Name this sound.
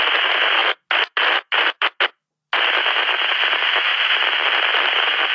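walkie-talkie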